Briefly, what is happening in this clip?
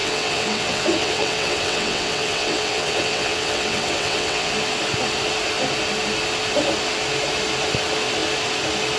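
Anycubic Kobra Max 3D printer running a print: a steady whir from its cooling fans with a steady hum, and faint short chirps from the motors now and then as the print head moves.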